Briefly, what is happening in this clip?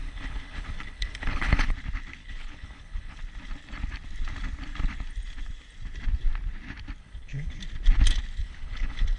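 Mountain bike ridden along a bumpy dirt trail: irregular clicking and rattling from the chain and frame over bumps, with tyre noise and gusts of wind rumbling on the microphone.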